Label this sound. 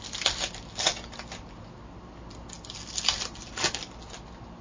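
card pack wrapper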